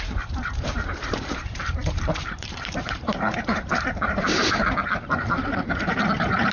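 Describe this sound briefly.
A flock of domestic ducks quacking and chattering.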